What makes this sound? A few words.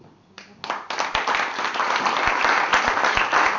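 applause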